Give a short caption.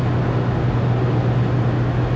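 Interior cabin noise of a Volkswagen up! with its 75 hp 1.0-litre three-cylinder petrol engine, cruising at a steady speed: a constant low engine drone under road and wind noise.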